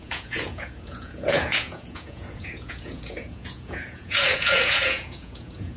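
Crab shell cracking and crunching as it is pulled apart by hand: a series of sharp cracks and snaps, then a longer wet sucking noise about four and a half seconds in.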